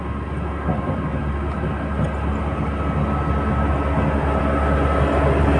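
Diesel engine of a HAMM single-drum road roller running steadily, growing gradually louder as the roller approaches and passes close by.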